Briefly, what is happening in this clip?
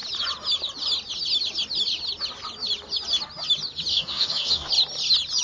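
A large crowd of newly hatched chicks peeping nonstop, dozens of high, shrill cheeps overlapping into a continuous chorus.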